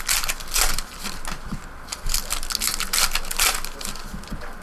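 Foil trading-card pack wrappers crinkling and cards tapping and sliding as they are handled: a quick, irregular run of sharp crackles and clicks.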